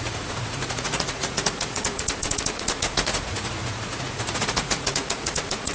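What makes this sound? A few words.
bat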